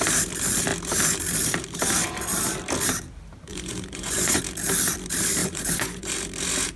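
Small RC hobby servos whirring through their gears in short bursts, two or three a second, as they swing back and forth under transmitter stick inputs. The bursts pause briefly about three seconds in, and there is a sharp click a little later.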